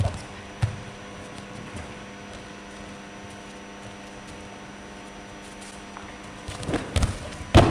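Judoka landing on tatami mats during a yoko guruma sacrifice throw: two dull thumps about half a second and half a second in over a steady background hum, then a quick run of thumps and a loud slam as both bodies hit the mat near the end.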